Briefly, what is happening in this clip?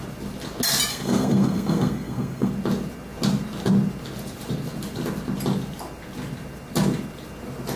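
Irregular small metal clicks, taps and rattles of a chandelier and its mounting bracket being handled overhead as a screw is driven by hand into the ceiling box, with low handling noise between the clicks.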